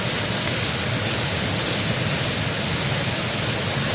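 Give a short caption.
Sauce-basted eel fillets sizzling on a wire grill over charcoal, a steady hiss with a few faint crackles.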